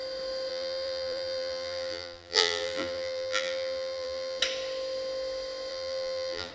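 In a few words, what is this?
bridge saw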